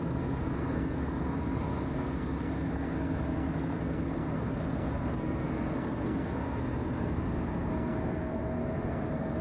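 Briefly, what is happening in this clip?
Large ship's diesel engine running steadily, heard up close, a loud continuous machine drone with a higher whine that comes and goes.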